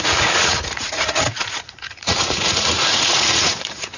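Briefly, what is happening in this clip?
Brown kraft packing paper being pulled from a cardboard box and unwrapped by hand, crinkling and crumpling in irregular bursts with a couple of short pauses and a few sharp knocks.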